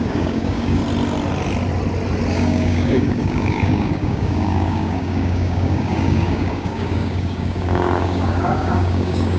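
Steady low hum of a passenger ferry's engine machinery, heard from aboard on its open deck.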